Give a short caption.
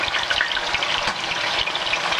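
Sweet potato wedges sizzling and crackling steadily in hot oil in a stainless steel pan while they are turned over with a fork and a wooden spatula.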